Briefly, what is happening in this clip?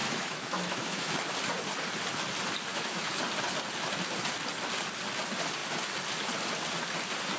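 Hailstorm: hail and heavy rain falling on lawn, street and parked cars, a dense steady hiss with scattered sharper ticks of stones hitting.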